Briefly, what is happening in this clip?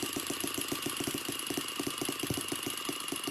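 Small single-cylinder model six-cycle engine running on its own with a fast, even beat, now firing on its original spark plug.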